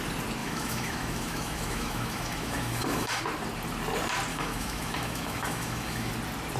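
Kitchen tap running steadily into a stainless steel sink, with several metallic clinks of a spoon being scrubbed against the sink and dishes, the loudest between about two and a half and four and a half seconds in.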